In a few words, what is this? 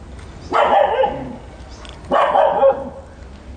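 dog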